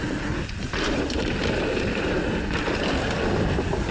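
Mountain bike rolling fast down a rocky dirt trail: a steady rush of tyre noise over dirt and stones, with scattered clicks and knocks from the bike rattling over the rough ground.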